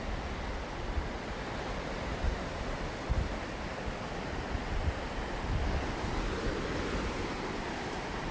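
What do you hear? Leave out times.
Rough surf breaking on a rocky shore.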